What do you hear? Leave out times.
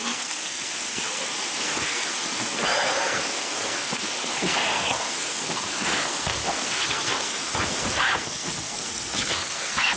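Waterfall water pouring steadily, loud and close, with short yelps cutting through now and then.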